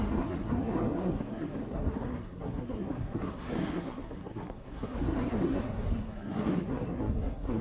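Snowboard sliding and carving over snow, a hissing scrape that swells and eases with each turn, with wind buffeting the microphone.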